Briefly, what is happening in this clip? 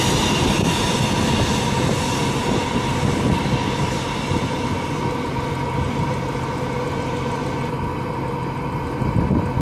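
Four-engine C-17 Globemaster III jet passing overhead, a steady turbofan rush with a high whine slowly falling in pitch.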